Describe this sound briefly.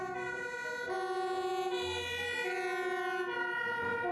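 Two-tone siren of a Dutch fire engine on an emergency run, switching steadily back and forth between a high and a low note.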